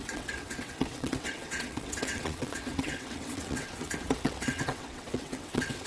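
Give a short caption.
Rain dripping and pattering close by in irregular taps, many drops with a small ringing ping.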